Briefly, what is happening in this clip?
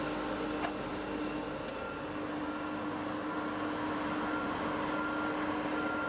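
Scarab Merlin XP hydrostatic truck-mounted suction sweeper working: a loud, steady running of its engine and suction fan with a steady hum.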